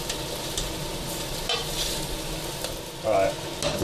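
Wooden spoon scraping soft cooked cauliflower out of a stainless-steel saucepan into a ceramic mixing bowl, the spoon working at the slightly burnt bottom of the pan. Sharp knocks of pan or spoon against the bowl come about one and a half seconds in and again near the end.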